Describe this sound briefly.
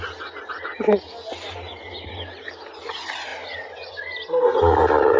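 Horse vocalizing while its chin is scratched.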